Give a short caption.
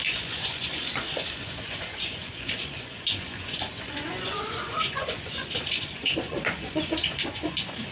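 Tempeh frying in hot oil in a wok: a steady sizzle with scattered sharp crackles and pops.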